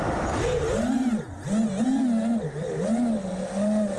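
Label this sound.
drone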